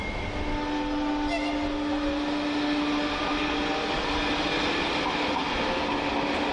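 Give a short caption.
Passenger train of coaches rolling through a station, a steady rumble of wheels on rails.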